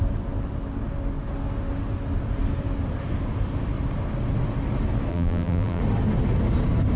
auf den bahnhofgleisen am frühen abend, eine zugansage
soundmap nrw:
social ambiences, topographic field recordings
bahnhof, gleis